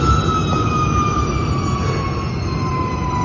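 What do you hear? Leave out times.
Motor on a CNC oscillating knife cutting machine winding down: a whine with overtones that falls slowly and evenly in pitch over a low rumble.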